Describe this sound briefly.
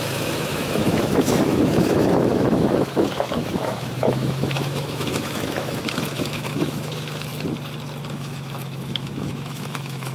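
Toyota Tacoma pickup's engine running at low speed as the truck crawls over a rocky trail, with its Toyo Open Country R/T tires crunching over gravel and rocks knocking and clicking underneath.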